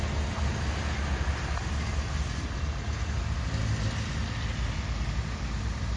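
A train's diesel engine running, a steady low rumble with a light hiss over it.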